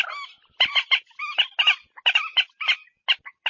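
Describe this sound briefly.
Common moorhen calling over and over: a string of short, quick notes and longer calls.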